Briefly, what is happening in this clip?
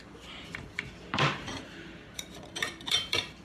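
A hand scraper scraping and clicking against the grimy housing of a Husqvarna 272 XP chainsaw, in a handful of short, sharp strokes.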